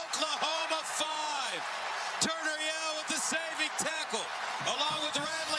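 A man's excited voice calling out in long, arching shouts over a cheering stadium crowd.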